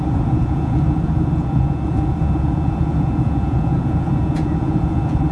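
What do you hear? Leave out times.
Steady cabin noise of a Boeing 737 in flight, heard from inside: a low rumble of its twin turbofan engines and the airflow, with a faint, steady whine above it.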